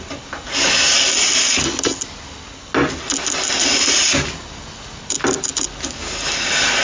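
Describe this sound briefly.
Restored Stanley Bailey No. 4 hand plane taking shavings along the edge of a pine board.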